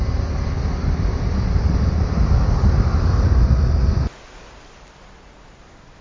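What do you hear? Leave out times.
Wind buffeting the microphone and road noise from a Vespa GT 125 L scooter riding at speed, a heavy low rumble.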